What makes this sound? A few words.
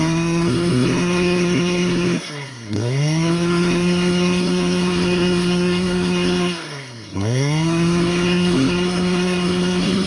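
brush cutter engine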